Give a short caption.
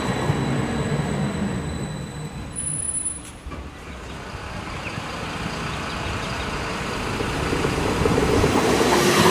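Low-floor electric trams running past close by on their rails.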